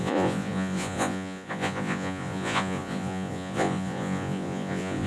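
Four sharp, separate clicks of a socket wrench and metal screws against the motorcycle's plastic fairing as the side-cover screws are taken out; the first click is the loudest.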